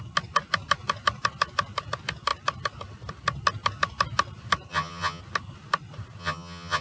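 A computer mouse button clicked rapidly and repeatedly, faint, about five clicks a second with a few short pauses, pressing an on-screen undo button over and over.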